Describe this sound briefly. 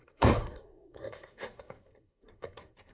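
Plastic compartment shutter on a toy Tonka fire truck being worked shut by hand.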